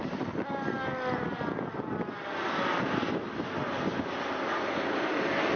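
Fire department aerial ladder truck driving past, its diesel engine running under load and getting louder as it nears. A short falling tone sounds about a second in.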